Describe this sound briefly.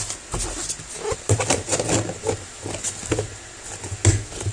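Hands handling tape-covered paper packages against a clear plastic box.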